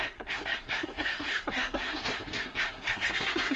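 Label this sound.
scraping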